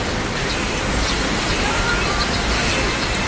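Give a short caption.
Outdoor ambience.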